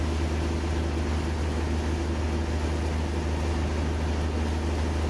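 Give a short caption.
Large band sawmill running: a steady, loud low machine hum with the whir of the band blade over it.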